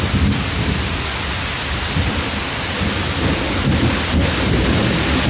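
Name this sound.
thunderstorm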